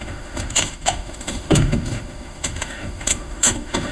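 Light metal clicks and taps from brake pads and caliper pins being handled as the pins are pushed through the pads: a handful of irregular clicks, three of them sharper.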